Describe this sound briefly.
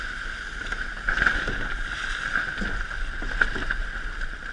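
An RS100 sailing dinghy under way.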